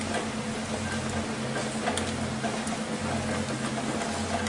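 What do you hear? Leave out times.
Aquarium water splashing and trickling steadily, with scattered small drips and a steady low hum from the tank's equipment underneath.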